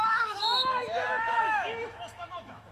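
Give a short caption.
Footballers shouting and calling to each other during play, in several loud bursts, with a few sharp thuds of a football being kicked.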